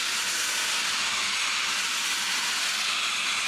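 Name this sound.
steam locomotive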